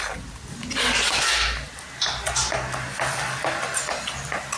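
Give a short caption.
A hand squishing and stirring wet tofu-meatball dough in a plastic bowl, making a string of sticky wet clicks and smacks.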